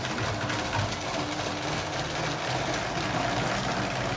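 LEGO train's small electric motor running as the train moves along plastic track, a steady whir with irregular light clicks from the wheels and track.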